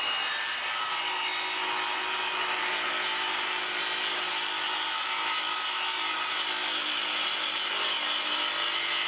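Circular saw running under load as its blade cuts across the end grain of a glued-up hardwood cutting board, trimming the end square. The motor whine and the blade's rasp through the wood stay steady through the cut.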